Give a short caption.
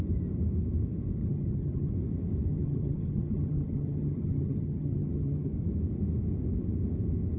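Steady cabin noise of a Boeing 737-9 (737 MAX 9) climbing after takeoff: a low, even rumble of its CFM LEAP-1B jet engines and rushing air, heard from inside the cabin at a window over the wing.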